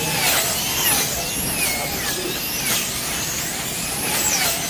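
Several wing slot cars' electric motors whining as they race round the track, the pitch climbing and dropping over and over as the cars speed up and slow down, with several cars overlapping at once.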